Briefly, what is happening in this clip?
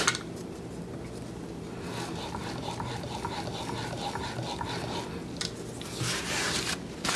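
Steel chisel in a roller honing guide being worked back and forth on a wet sharpening stone.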